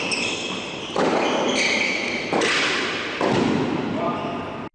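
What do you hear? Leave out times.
Tennis ball struck back and forth in a rally, about five racket hits and bounces ringing in a large covered hall, with short high squeaky tones between them.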